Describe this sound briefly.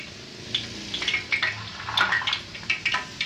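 Irregular light clicks and crackles from cooking oil heating in a frying pan on a gas stove, mixed with clinks of kitchen utensils being handled.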